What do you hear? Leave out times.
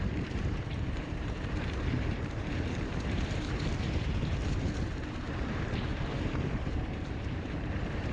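Wind buffeting the microphone of a GoPro action camera on a moving mountain bike, a loud steady rush with tyre rumble underneath.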